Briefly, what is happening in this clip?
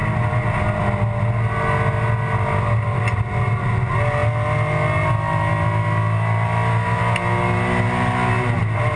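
Alfa Romeo 156 GTA race car's 3.2-litre V6 running hard, heard from inside the stripped cockpit.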